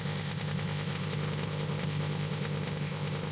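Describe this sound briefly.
1928 Henderson Deluxe motorcycle's air-cooled inline four-cylinder engine idling, just started from cold on half choke.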